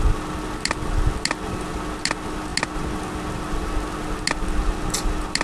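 Computer mouse clicking six times at uneven intervals, sharp short clicks, over a faint steady hum.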